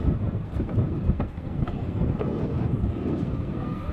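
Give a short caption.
City street traffic noise: a steady background of vehicles running, with a thin steady whine.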